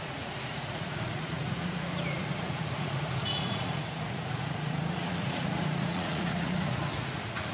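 Steady low outdoor rumble that swells through the middle, with two brief high chirps about two and three seconds in.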